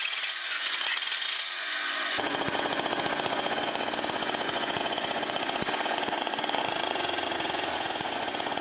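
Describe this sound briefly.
Stihl two-stroke chainsaw running at high revs, its chain cutting notches into a timber beam.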